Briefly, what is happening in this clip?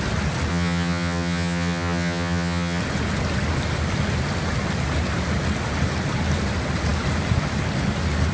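Steady outdoor background noise: an even hiss over a low rumble, with no distinct splashes or other events.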